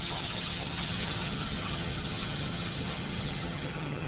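Steam locomotive passing close by, with a loud steady hiss of steam over the low rumble of the train. The hiss falls away about four seconds in as the wagons follow.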